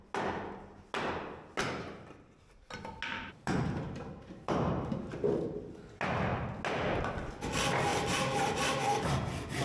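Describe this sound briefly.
Firewood being cut and split.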